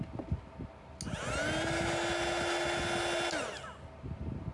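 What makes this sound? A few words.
heat gun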